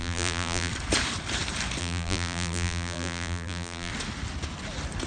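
Footsteps crunching on wet beach pebbles, an uneven series of sharp crunches a few times a second, over a low steady rumble.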